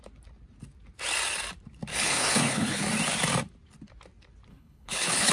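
Cordless mini chainsaw running in three short bursts as it is pressed into a log, stopping in between with small ticks. The saw is weak and keeps stopping, which the owner puts down to its worn 18650 lithium battery pack.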